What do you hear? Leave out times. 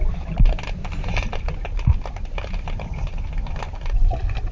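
Underwater sound of a scuba diver.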